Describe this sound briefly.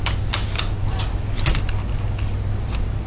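Scattered small plastic and metal clicks and taps as the parts of an opened Asus Eee T91 netbook are handled, the battery lifted and its connector worked, over a steady low hum.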